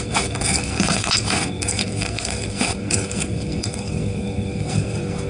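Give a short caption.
Thick slime being stretched, folded and squeezed by hand, giving sticky crackles and snaps.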